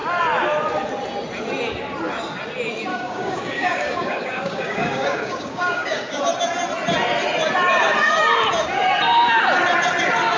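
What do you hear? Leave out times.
Several voices shouting and calling out at once in a large echoing sports hall, as coaches and spectators do beside a wrestling mat.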